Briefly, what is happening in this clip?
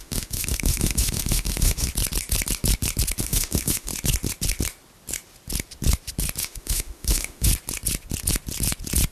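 Hands and fingertips rubbing and fluttering right at a microphone: a fast, dry, scratchy stream of skin-on-skin strokes, with a few short pauses.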